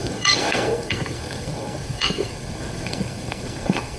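A utensil clinking against a ceramic dish three times: a sharp clink about half a second in, a lighter one a second in, and another just after two seconds, each ringing briefly.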